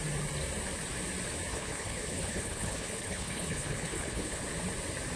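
Steady rush of running water: an even, unbroken hiss with no distinct splashes or other events.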